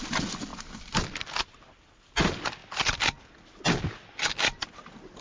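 Shotgun shots fired at incoming ducks: two loud shots about a second and a half apart, with smaller sharp clicks and knocks between and after them.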